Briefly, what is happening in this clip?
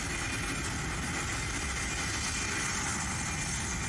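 Boeing C-17A Globemaster III's four Pratt & Whitney F117 turbofans at takeoff power during the takeoff roll: a loud, steady low rumble with a hiss above it.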